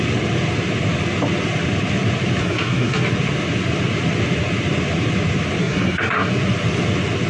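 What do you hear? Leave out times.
Washing at a kitchen sink.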